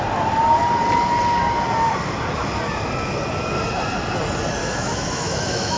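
Zip-wire trolley pulleys running along a steel cable: a steady whine that rises slightly in pitch and stops about one and a half seconds in, over a constant rush of background noise. A fainter, higher whine falls in pitch near the end.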